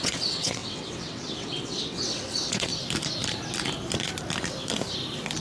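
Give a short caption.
Scattered sharp clicks and taps from handling the cable and parts, with small birds chirping over and over in the background.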